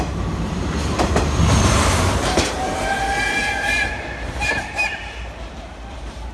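Steam-hauled passenger coaches rolling past close by, wheels clicking over the rail joints, then the train pulling away and fading, with high ringing tones for a couple of seconds as it goes.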